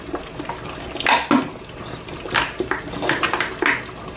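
Light clicks and clinks around a stainless steel stew pot, about six spread over the few seconds, as palm oil is poured into it from a plastic bottle.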